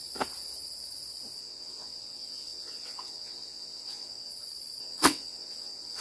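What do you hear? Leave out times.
Steady, faint high-pitched insect chirring, like crickets, with two sharp knocks.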